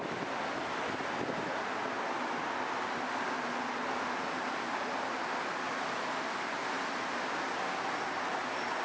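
Rubber-tired Montreal metro train in the station, a steady loud rumble with a faint low hum beneath it.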